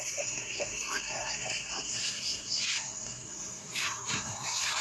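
A steady, faint, high-pitched chorus of crickets in the evening grassland, with a few short noises near the middle and end.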